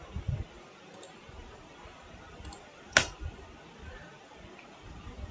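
Computer mouse and keyboard clicks at a desk: one sharp click a little past halfway, a few faint ticks, and soft low bumps in between.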